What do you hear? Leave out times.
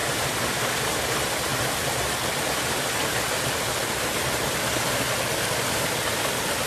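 Mountain stream water rushing and splashing over rocks in a small cascade, heard from close by: a steady, even rush with no breaks.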